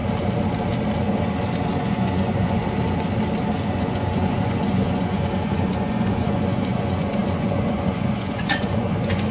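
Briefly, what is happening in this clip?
Eggplant omelettes sizzling steadily as they shallow-fry in oil in a nonstick pan.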